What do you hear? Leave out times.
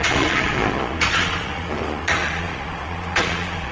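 A metal spatula scraping and clanking against a steel wok as cubes of meat are stir-fried over a gas flame.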